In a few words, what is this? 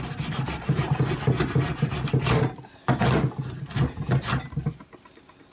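hand plane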